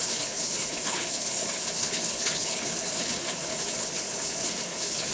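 Thin-sliced steak frying in a skillet: a steady sizzle with scattered small crackles, over a faint steady hum.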